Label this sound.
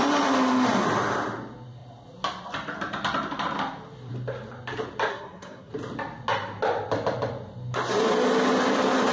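blender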